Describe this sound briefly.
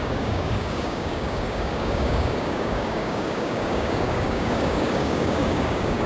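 Waves and surf washing in the inlet, with wind buffeting the microphone.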